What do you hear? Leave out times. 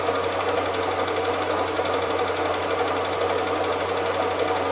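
Cine film projector running with a steady mechanical whirr that does not change, the sound of the projector captured when the silent home movie was transferred.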